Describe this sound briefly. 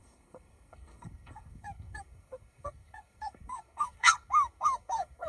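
Young puppy crying: many short, high whimpers that each fall in pitch, coming in runs.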